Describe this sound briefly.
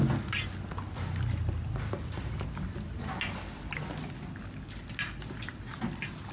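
Hands mixing raw pork ribs in a stainless-steel bowl.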